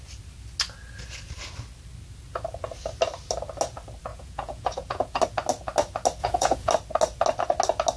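Quick scratchy brushing strokes close to the microphone, starting about two and a half seconds in and coming about four or five a second: a hairbrush being worked.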